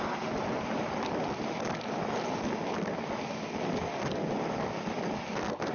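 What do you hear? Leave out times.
Street and road noise from a bicycle ride, played fast-forward: a steady rushing noise with frequent sharp clicks and rattles throughout.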